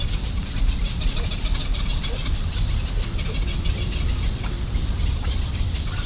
Daan Forest Park, Taipei city - Bird calls
in the Park, Bird calls
Da’an District, Taipei City, Taiwan